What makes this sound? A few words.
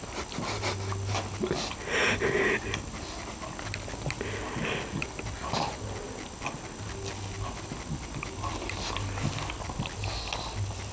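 dog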